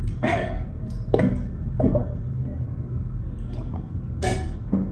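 A person gulping water from a bottle: several separate swallows, each a short wet gulp, over a steady low hum.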